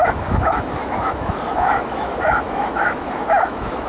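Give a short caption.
A dog whimpering and yipping in short, repeated calls.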